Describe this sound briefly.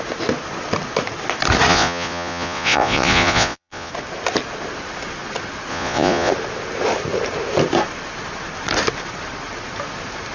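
Fingers gripping and turning a cardboard box with a clear plastic window: scattered light taps, scrapes and rustles of the cardboard.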